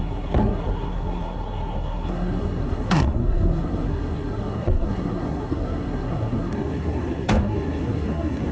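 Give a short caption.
The M1128 Mobile Gun System's 105 mm cannon firing and its rounds striking downrange.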